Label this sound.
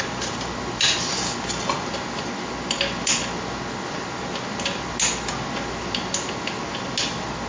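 screw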